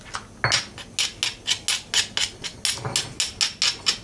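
Quick, sharp knocking of a utensil against a stone mortar, about four to five knocks a second, starting about half a second in, as a chili and shrimp-paste dip is worked inside it.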